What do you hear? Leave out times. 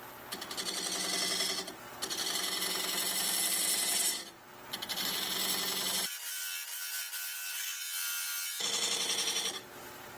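Wood lathe running with a steady hum while a freshly sharpened diamond point tool cuts into the spinning live oak bowl blank.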